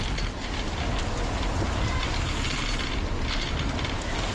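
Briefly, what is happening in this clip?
Wind rushing over the microphone of a camera mounted on the handlebars of a moving bicycle, a steady low rumble with hiss, mixed with tyre noise on the cycle path and a few light clicks and rattles.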